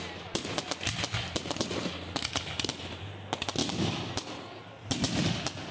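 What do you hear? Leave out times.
Aerial fireworks going off: a dense run of rapid sharp pops and bangs from bursting shells and crackling stars.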